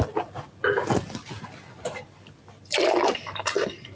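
A taster slurping a mouthful of red wine in short noisy draws, pulling air through it to gauge its tannin, then a longer, louder splashy spit into a spittoon near the end.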